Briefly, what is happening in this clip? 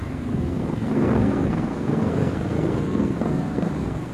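A car driving slowly past close by.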